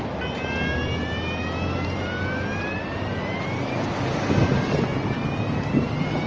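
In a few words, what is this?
siren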